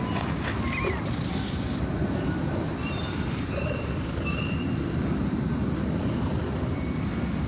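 Outdoor ambience: a steady high insect chorus over a low rumble, with a few faint short chirps about two and a half to three and a half seconds in.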